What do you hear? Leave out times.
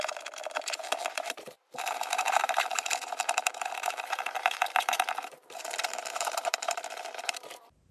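Fingertips rubbing and rolling old pickguard adhesive off an acoustic guitar's top: a dense, scratchy rubbing made of many tiny irregular ticks, broken by a couple of brief cuts.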